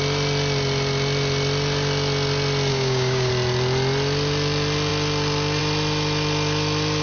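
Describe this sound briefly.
A small engine running at a steady, fairly high speed.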